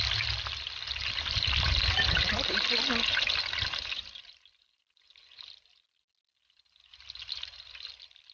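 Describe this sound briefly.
Battered squash blossoms frying in hot oil in a skillet.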